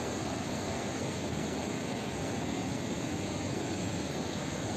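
A rocky mountain river running in white water: a steady, unbroken rush.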